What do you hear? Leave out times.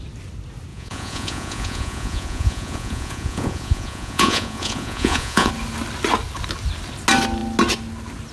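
Minced pork and noodles sizzling in a metal wok.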